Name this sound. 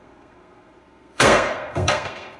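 launcher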